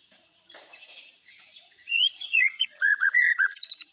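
White-rumped shama singing: after a faint high hiss, about two seconds in it breaks into loud, clear whistled notes, several sliding down in pitch, in a quick varied series.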